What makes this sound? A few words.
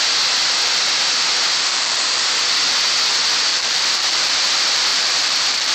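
fountain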